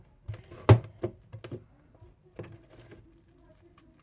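Light clicks and knocks of a plastic stirring stick and plastic tub on a tabletop as slime is lifted out by hand, a handful of scattered taps with the loudest about a second in.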